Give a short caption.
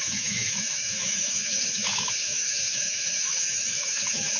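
Kitchen tap running steadily into a stainless steel sink, the stream splashing over a plastic bottle being rinsed and later over sponges being squeezed in a plastic basin.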